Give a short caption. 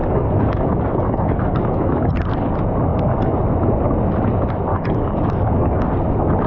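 Storm wind buffeting the GoPro's microphone in a loud, steady rush, with pea- to quarter-size hailstones hitting the ground and the camera in an irregular patter of sharp clicks.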